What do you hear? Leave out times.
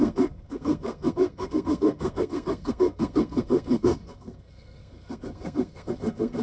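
Small hand saw cutting a notch into a wooden stick with quick back-and-forth rasping strokes. The strokes come in runs.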